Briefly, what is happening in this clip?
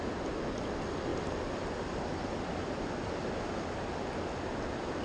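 River water rushing steadily around the angler's legs and over a shallow riffle.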